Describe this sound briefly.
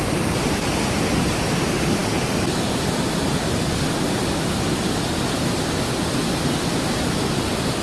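Mountain stream torrent rushing and cascading over rocks through a narrow gorge.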